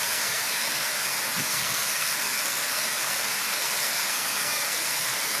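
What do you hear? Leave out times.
Small waterfall of acid mine drainage water splashing steadily down a rock face, an even, unbroken rush of falling water.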